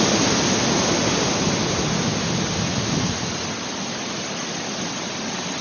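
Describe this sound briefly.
Ocean surf breaking and washing up a dark sand beach.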